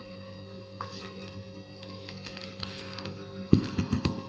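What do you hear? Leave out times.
Pinking shears snipping through layered skai faux leather and fabric in short clicking cuts.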